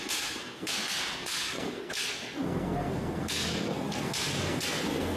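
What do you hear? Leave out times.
Toy lightsaber blades striking each other in a sword fight.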